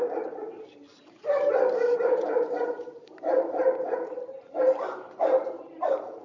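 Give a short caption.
A dog barking over and over in quick runs.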